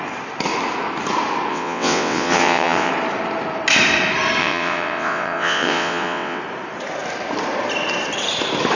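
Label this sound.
tennis ball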